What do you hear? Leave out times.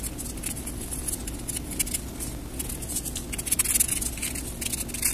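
Pencil scratching across paper in many short, quick strokes, over a steady low background hum.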